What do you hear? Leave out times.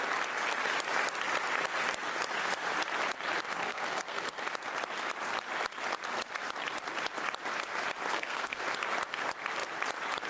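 Sustained applause from a large audience: many hands clapping at once, unbroken and even in level.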